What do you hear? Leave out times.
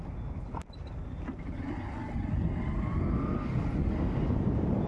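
Steady road and engine rumble from riding in a moving vehicle, with wind buffeting the microphone.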